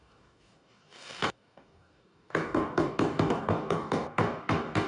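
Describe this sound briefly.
Glue-up of a small wooden box with bar clamps: a single sharp knock.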